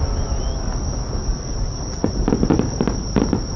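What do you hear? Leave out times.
A two-shaku (about 60 cm) firework shell.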